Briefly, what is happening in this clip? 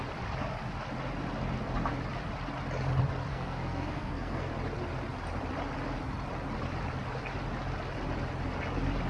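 Fishing boat's outboard motor running steadily under way, with water washing along the hull.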